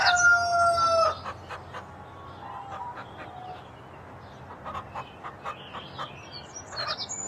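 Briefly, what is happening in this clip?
Farmyard ambience: small birds chirping throughout over hens clucking.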